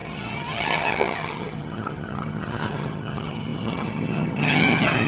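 Small electric motor and gears of a 1/32-scale Mitsuwa Sonic RC monster truck whining as it drives, the pitch rising and falling with throttle. It is loudest about four and a half seconds in, as the truck passes close by.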